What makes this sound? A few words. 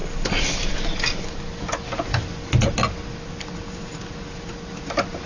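machine vice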